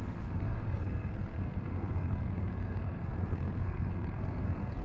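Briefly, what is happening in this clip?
Steady low rumble of wind and water noise with a faint steady whine from the kayak's electric trolling motor on autopilot, holding position.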